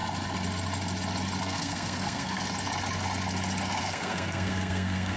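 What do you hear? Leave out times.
Kubota rice combine harvester running while it cuts and threshes standing rice, its diesel engine droning steadily under the noise of the machinery.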